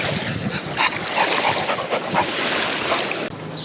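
A dog making small, faint sounds over a steady outdoor hiss, with a few soft clicks and one sharper click about a second in. The background turns quieter shortly before the end.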